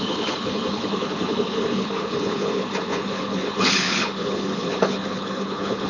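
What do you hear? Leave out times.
Monoprice Select V2 (Prusa i3-style) 3D printer running a print: its stepper motors and cooling fans give a steady whir made of several held tones.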